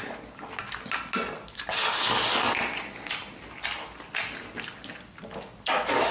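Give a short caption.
Eating sounds: wooden chopsticks clinking and scraping a stainless steel bowl as rice is shovelled into the mouth, with chewing and slurping between short, irregular bursts.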